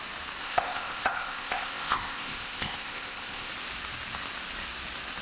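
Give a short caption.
Diced onions sizzling in oil in a frying pan, with a wooden spatula clacking and scraping against the pan a few times as diced potatoes are pushed in and stirred.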